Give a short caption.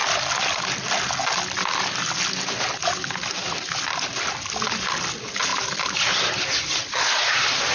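Gritty stone and sand clumps crushed by hand and crumbling into a basin of water: a dense crunching and patter of grit and pebbles showering and splashing into the water.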